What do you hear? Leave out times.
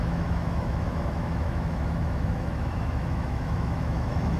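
Steady low rumble of vehicle traffic and engines heard through an open window.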